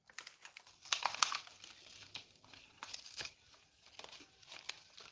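Clear plastic blister packaging of a toy makeup set crinkling and crackling as it is handled and pulled open, with the loudest crackles about one and a half seconds in.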